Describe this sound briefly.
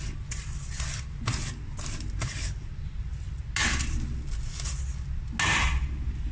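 Spatula scraping and folding thick cookie dough in a stainless steel mixing bowl, a run of short strokes.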